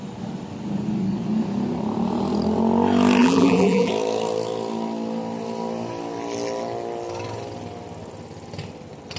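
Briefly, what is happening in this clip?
Motor scooter engines passing along the street; one comes close.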